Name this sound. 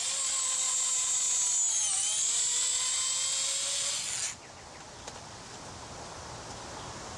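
cordless drill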